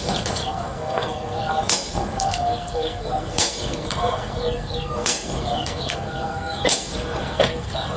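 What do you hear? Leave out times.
Sledgehammer blows on a tool held in tongs against a red-hot leaf-spring machete blade on a stump anvil.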